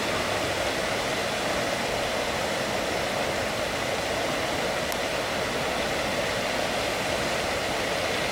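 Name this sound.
ambient noise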